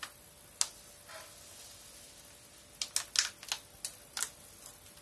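Crinkling of a breadcrumb packet as it is squeezed and tipped to pour into a bowl: faint scattered crackles, with a quick run of them about three seconds in.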